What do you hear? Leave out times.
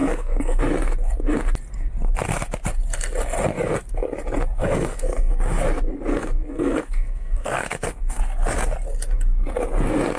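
Close-up crunching and chewing of frozen shaved ice bitten off in mouthfuls.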